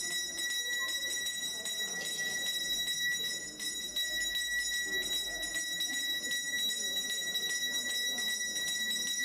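A bell ringing without pause during the aarti lamp offering: a steady high ring with rapid, regular strikes. It stops near the end.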